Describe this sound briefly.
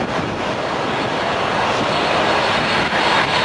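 Boeing 747-400ER's four General Electric CF6 turbofans on landing approach, a loud, steady jet engine noise.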